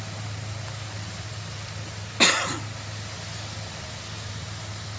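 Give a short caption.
Helicopter running, a steady low rumble of engine and rotor.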